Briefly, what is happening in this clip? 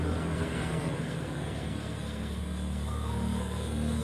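A steady low engine-like hum.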